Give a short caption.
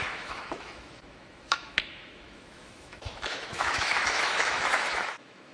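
Sharp clicks of snooker balls.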